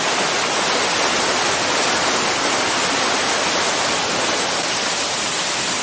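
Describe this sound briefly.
Waterfall rushing: a loud, steady sound of falling water.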